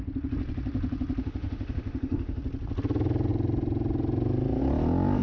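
ATV engine running at low revs, then revved up about two and a half seconds in as the quad pulls away, its pitch climbing and dipping with the throttle.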